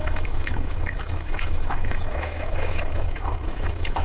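Close-miked chewing of chicken biryani, with scattered sharp wet mouth clicks and smacks, over a steady low hum.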